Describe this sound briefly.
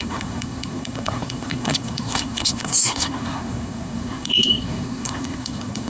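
African grey parrot eating baby food from a squeeze-pouch spout: irregular wet clicks and smacks of its beak and tongue.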